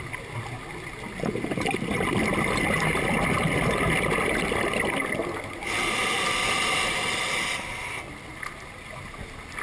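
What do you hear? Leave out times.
Scuba diver breathing through a regulator: three sharp hissing inhales, alternating with two long bubbling exhales.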